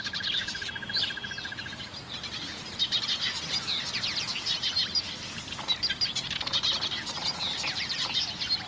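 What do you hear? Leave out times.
Southern masked weavers chattering and chirping, many short high calls overlapping throughout.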